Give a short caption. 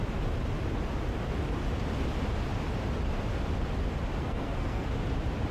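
Hurricane eye-wall wind blowing hard and steadily, with a heavy low rumble of wind buffeting the microphone.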